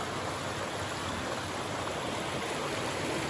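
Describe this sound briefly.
Steady rushing of a shallow moorland stream, the Rookhope Burn, flowing over flat rock ledges.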